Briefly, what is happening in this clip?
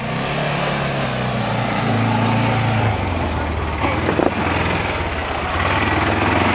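Arctic Cat Prowler XTX 700 side-by-side's engine running at low speed as it crawls over rock.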